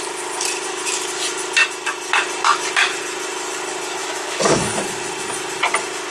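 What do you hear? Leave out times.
Metal clinks, knocks and chain rattles from a MerCruiser 120 engine swinging on a hoist chain.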